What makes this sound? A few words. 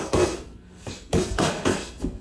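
punching mitts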